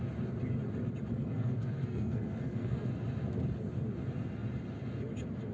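Steady low rumble of a car on the move, road and engine noise heard from inside the cabin.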